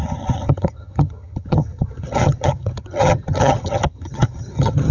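Irregular scrapes, rubs and knocks of things being handled on a wooden tabletop, mixed with handling noise as the phone is moved about.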